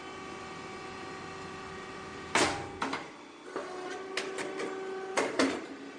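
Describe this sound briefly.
Rice cake puffing machine running through its press cycle.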